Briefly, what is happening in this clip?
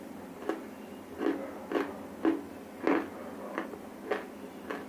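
Dry grey clay being chewed right at the microphone.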